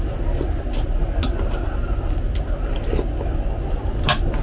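Eating sounds from a person working through boiled beef shank: a few scattered sharp wet clicks and smacks, the loudest about four seconds in, over a steady low hum.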